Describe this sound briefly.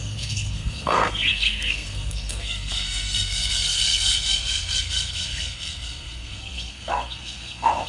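A brood of chicks peeping.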